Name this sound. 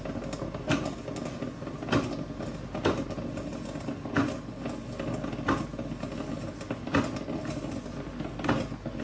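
coffee maker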